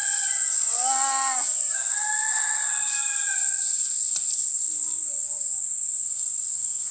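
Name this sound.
rooster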